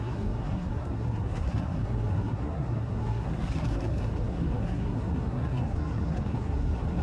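Steady low rumble of a vehicle heard from inside its cabin, engine and body noise with no distinct events.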